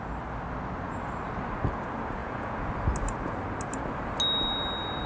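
A single sudden, high-pitched metallic ding about four seconds in, ringing on and fading over about a second. A few faint clicks come just before it over a quiet steady background.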